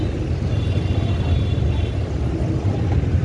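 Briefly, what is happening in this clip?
City street traffic heard from a moving motorbike: short vehicle-horn toots come several times over a steady rumble of engines.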